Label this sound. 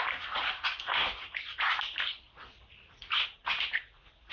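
footsteps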